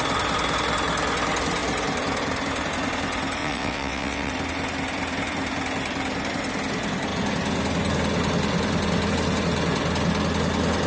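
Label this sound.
tractor engine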